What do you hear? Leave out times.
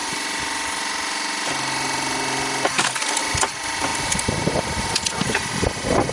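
Homemade vertical hydraulic log splitter.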